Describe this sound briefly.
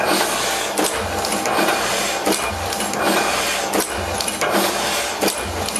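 Heidelberg Windmill platen letterpress running while printing, its gripper arms, platen and ink rollers cycling. It makes a steady metallic clatter of clicks with a regular low knock on each cycle.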